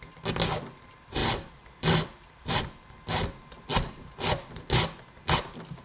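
Hand file rasping across a key blank sitting in the lock plug, about ten short strokes at roughly two a second, cutting the first pin position deeper until that pin sits flush.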